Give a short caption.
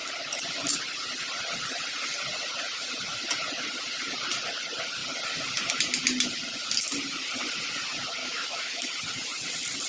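Five short bursts of quick, sharp clicking and tapping as a screwdriver is worked against small wooden sticks on a hard stone terrazzo floor. A steady hiss runs underneath.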